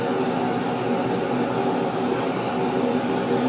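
Steady whirring noise of a room fan with the air conditioning running, with a constant low hum under it.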